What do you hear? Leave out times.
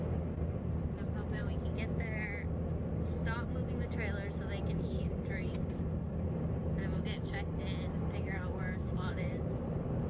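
Steady low drone of a pickup truck's engine and tyres heard from inside the cab while driving on the highway, with a voice over it.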